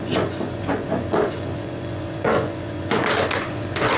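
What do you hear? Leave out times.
A series of light knocks and clicks as small plastic ink pads are picked up off a cutting mat and set aside.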